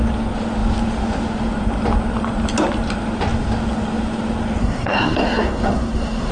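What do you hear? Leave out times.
Metal pot and kitchen utensils clinking and knocking, a handful of separate sharp strikes spread out with pauses between them, over a steady low hum.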